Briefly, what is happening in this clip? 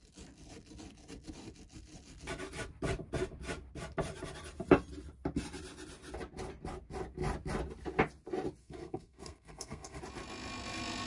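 Stiff brush and scouring pad scrubbing rusty steel pulley parts in a parts washer, in quick repeated strokes.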